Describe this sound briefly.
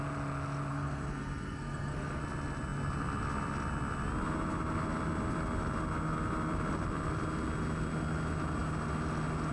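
Electric motor and propeller of a Crash 3D indoor model plane, heard from a camera on board.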